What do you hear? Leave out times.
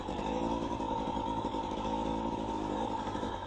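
KTM 300 XC-W two-stroke single-cylinder dirt bike engine running under changing throttle.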